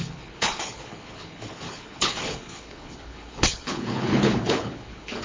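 A few sharp knocks and clacks, four in all, the loudest about three seconds in, followed by a second or so of shuffling and scraping.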